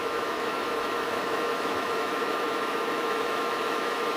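Sun Ultra 10 workstation running, its cooling fans giving a steady whir with a few unchanging whining tones over it.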